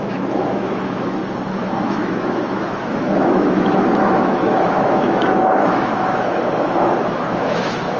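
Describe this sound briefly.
Jet engines of an Airbus A320neo, Pratt & Whitney geared turbofans, making a steady rushing rumble with a low hum underneath.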